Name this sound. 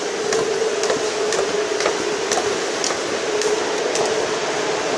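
footsteps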